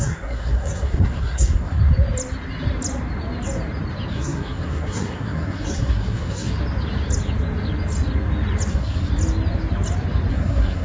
Black Francolin Larnaca
The call of a black francolin is a sound I wanted to record for many years, and yesterday I was lucky to find one in a near enough range.
I was sitting at a restaurant, and I heard one calling in the near by trees.
Also some other birds can be heard domestic and wild, some wind sound, a bit of traffic and maybe some voices in the distance.
Recorded with an iphone xs and the application just press record.
birds, black-francolin